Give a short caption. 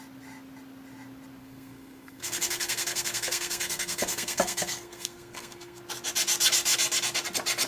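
Higher-grit sandpaper and a sanding sponge rubbed quickly back and forth over the plastic of a 1/32 scale model aircraft, in bursts of rapid rasping strokes.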